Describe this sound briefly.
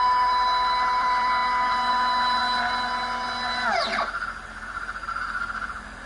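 Ultimaker 3D printer's stepper motors whining through a print move.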